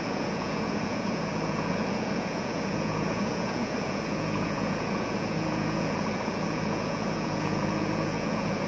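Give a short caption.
Diesel engine of a JCB 3DX backhoe loader running steadily while its backhoe arm digs into the hillside.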